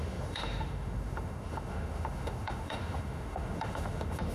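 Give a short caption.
A detailing brush scrubs soapy wheel spokes, with scattered sharp clicks of the brush against the rim.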